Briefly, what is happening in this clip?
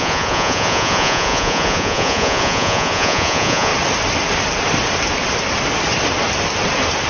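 Steady heavy rain falling on banana leaves and trees, an even hiss throughout.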